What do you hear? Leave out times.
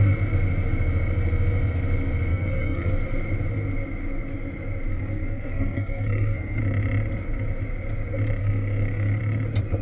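Volvo L70 wheel loader's diesel engine running under load, heard from inside the cab, swelling in repeated surges as the loader pushes snow. A steady high whine runs underneath.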